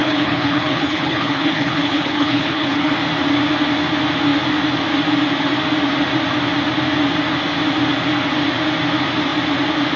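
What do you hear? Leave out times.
Steady rush of air with a low steady hum from the fans of an Epilog Mini 24 CO2 laser engraver, running idle with the cut finished.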